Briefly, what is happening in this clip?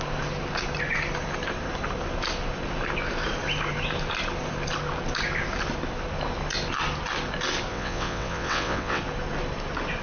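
Close-miked chewing and mouth sounds: a scatter of soft wet clicks and smacks as food is chewed.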